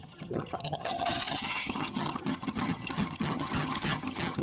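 Gulping an iced fizzy drink from a glass, with ice cubes rattling against the glass, then a run of sharp crunches and clicks as ice is chewed close to the microphone.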